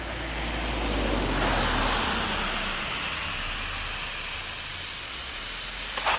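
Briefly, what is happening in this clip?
Road traffic on a snowy street: a car passes.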